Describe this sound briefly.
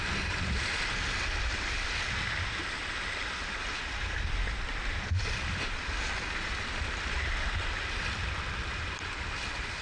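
Rushing whitewater of a steep river rapid, heard close up from a kayak running it, with a few short low thumps.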